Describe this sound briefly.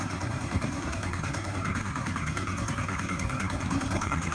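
Single-cylinder walking-tractor diesel engine running steadily under load, belt-driving a household rice mill as it hulls paddy.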